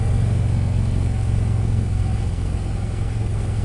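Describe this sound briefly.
Touring motorcycle's engine running at road speed, heard from the rider's seat over wind and road noise.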